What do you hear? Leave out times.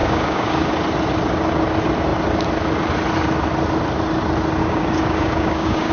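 Steady road traffic noise with a constant low hum and no distinct passing events.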